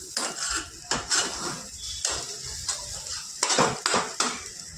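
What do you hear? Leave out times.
A steel spatula scraping and knocking against a frying pan as crumbled roti pieces are stirred and tossed. There is a steady light sizzle from the pan.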